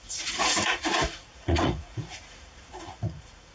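A snowboard is handled and set down onto the end supports of a ski vise. There is sliding and rubbing for about a second, then a single dull thump just under one and a half seconds in as the board lands. A few lighter knocks follow as it is settled.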